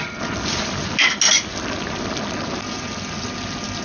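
Kitchen utensils clinking against a pot of mushroom sauce in broth as it is stirred, with liquid sloshing. There is a sharp clatter at the start and two more about one and a half seconds in, over a steady simmering hiss.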